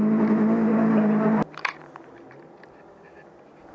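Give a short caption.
Rally car engine at high revs: the note dips.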